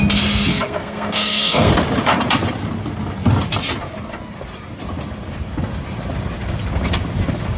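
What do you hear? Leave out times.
Refuse truck's Zoeller bin lifter tipping a wheelie bin into the hopper.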